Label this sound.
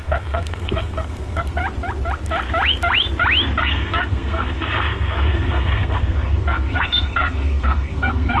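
animal squeaks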